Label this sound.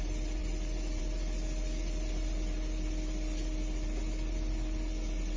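boat engine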